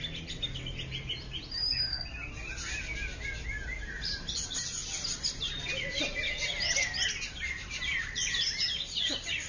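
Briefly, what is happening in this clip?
Many caged cucak hijau (greater green leafbirds) singing at once in a contest, a dense chorus of overlapping high chirps, warbles and fast trills.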